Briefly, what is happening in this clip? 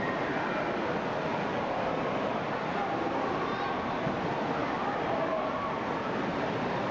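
Indoor water park din.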